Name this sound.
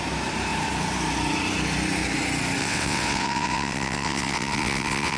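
go-kart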